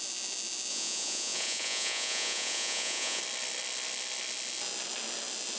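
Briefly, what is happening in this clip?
TIG welding arc on aluminium, a steady electric buzz as thin 1 mm aluminium plate is welded onto a thick aluminium cooler core.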